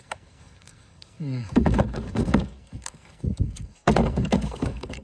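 Split cherry firewood knocking and clattering together as pieces are picked up and dropped onto a pile, in several loud irregular bursts over the last four seconds.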